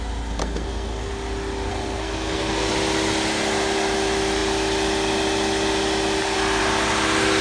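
Mercedes-Benz 190E 2.3's four-cylinder engine idling steadily, with a rushing hiss that grows louder about two and a half seconds in.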